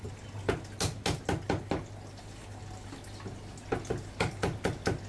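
Chinese cleaver chopping cooked meat on a thick round wooden chopping block: a run of quick, sharp chops, a pause of about two seconds, then another quick run. A steady low hum runs underneath.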